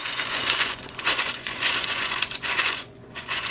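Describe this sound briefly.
Sweetcorn kernels shaken and scraped out of a plastic container into a glass dish: a rustling, crackly noise in several spells.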